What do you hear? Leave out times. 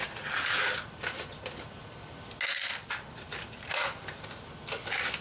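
Inch-and-a-quarter wood screws rattling and clinking against each other in a glass jar as it is handled, opened and picked through, in several short bursts.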